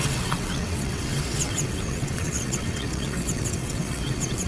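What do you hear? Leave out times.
Outdoor field ambience: birds chirping over a steady low rumble.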